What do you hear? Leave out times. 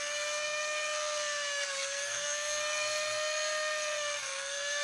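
Handheld rotary tool (mini-drill) running at high speed with a steady whine.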